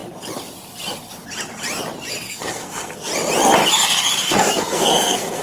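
R/C monster truck's motor and gearing whining, the pitch rising and falling over and over with the throttle. A couple of sharp knocks about three and a half and four and a half seconds in as the truck hits the ground.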